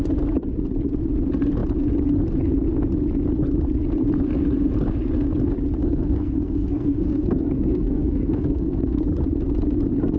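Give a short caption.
Steady wind buffeting and tyre rumble picked up by an action camera mounted on a mountain bike riding a dirt track.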